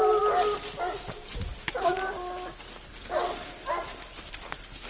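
Pack of briquet scent hounds baying while working a wild boar's trail, in repeated bursts of short calls. Brush rustles underneath as the handler pushes through the undergrowth.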